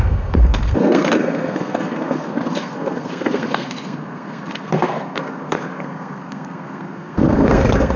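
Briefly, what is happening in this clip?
Skateboard rolling on paving stones, with several sharp clacks of the board striking the ground as tricks are popped and landed.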